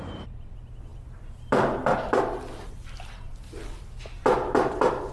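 Knocking on a door: three quick knocks, then a second set of three a couple of seconds later.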